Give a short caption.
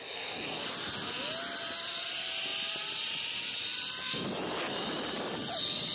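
Zip-line trolley pulleys running along the steel cable.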